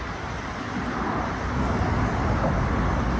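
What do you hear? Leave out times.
Road traffic passing close by.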